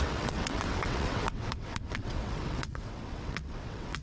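Dry driftwood sticks in a carried bundle knocking and clacking together in sharp, irregular clicks, about ten in four seconds, over a steady background rush.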